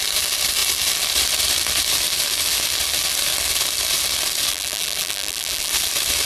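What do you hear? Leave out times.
Raw ribeye steak sizzling under a red-hot nickel ball resting on it, a steady frying hiss with scattered small crackles as the meat's juices and fat boil off as steam.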